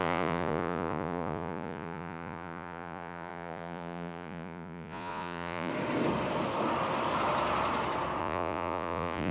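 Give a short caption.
Road traffic with trucks passing close by.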